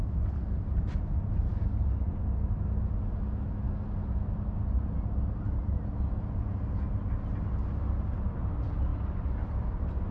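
Steady low rumble with a faint steady hum, typical of a vehicle engine or machinery; a few sharp clicks near the end.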